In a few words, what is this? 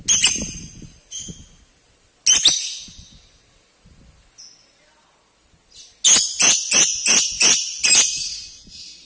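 lovebird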